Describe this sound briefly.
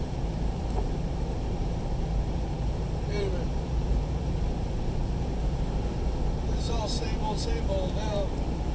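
Steady road and engine rumble inside a vehicle's cabin while driving at highway speed.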